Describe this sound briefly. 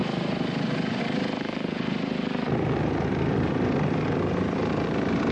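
Helicopter running steadily overhead, carrying a sling load on a long line.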